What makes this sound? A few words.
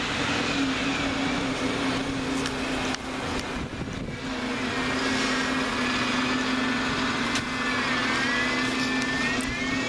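bus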